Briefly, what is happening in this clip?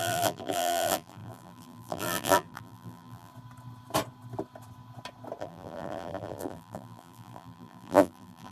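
Wire connectors and cables being handled and plugged onto the new board inside an open welding inverter: scattered light clicks and taps.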